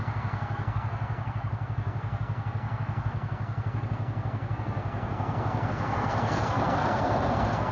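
An engine idling with a steady, fast low throb. About six seconds in, a car passes on the road, its sound swelling and fading away by about eight and a half seconds.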